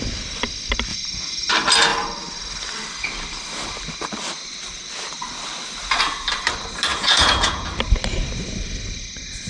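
Crickets trilling steadily, with a metal fence gate clanking and rattling about one and a half seconds in and again in a burst of clanks between about five and a half and seven and a half seconds in.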